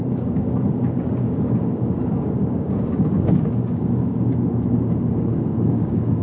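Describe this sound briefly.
Mid-size route bus heard from inside the cabin: engine and road noise as the bus drives, the engine note rising and falling as it accelerates through the gears.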